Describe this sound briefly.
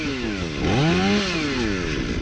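Two-stroke chainsaw revved up and down in three quick blips.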